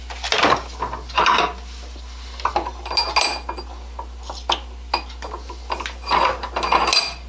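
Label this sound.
belt file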